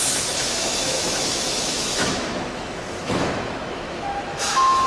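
Osaka Metro 66 series subway train at a standstill closing its pneumatic doors: a sudden rush of air hiss, then the door leaves thudding shut at about two and three seconds in. Near the end another burst of air and a steady high tone begin, the start of the train's Hitachi GTO-VVVF inverter as it gets ready to pull away.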